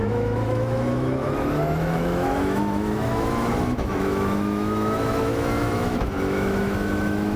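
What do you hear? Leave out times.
Mitsubishi Lancer Evolution race car's turbocharged four-cylinder engine heard from inside the cabin, under hard track driving.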